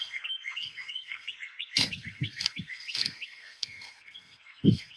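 Footsteps crunching through dry grass and fallen leaves, several steps with the loudest near the end. Behind them runs a steady chorus of short, high, rising chirps.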